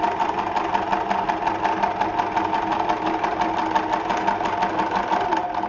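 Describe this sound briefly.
Home sewing machine sewing a chain stitch.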